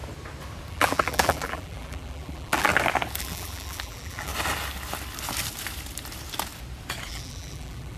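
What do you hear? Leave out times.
Loose stones knocking and clinking together, and dry soil crunching and scraping as rocks are set into earth and the ground is dug with a hand tool. There is a handful of sharp knocks.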